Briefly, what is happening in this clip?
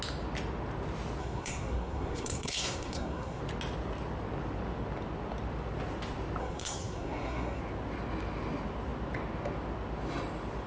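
Fish sauce (nam pla) being poured from a bottle onto chopped chillies and garlic: scattered drips and small clicks.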